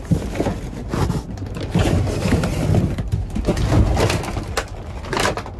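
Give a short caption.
Plastic bags and cardboard boxes rustling and crinkling as a hand rummages through a pile of discarded food, with irregular crunches and knocks.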